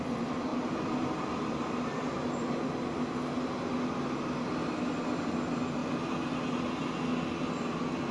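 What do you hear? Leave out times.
Instant noodle production line running: a steady machine hum and whir from the motors and dough-sheet rolling machines.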